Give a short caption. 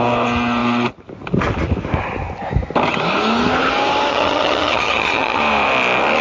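Garden branch shredder running loud.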